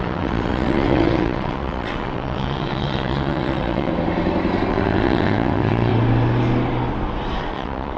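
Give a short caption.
Scania V8 truck engines accelerating hard, the engine note climbing repeatedly as each truck pulls up through its gears.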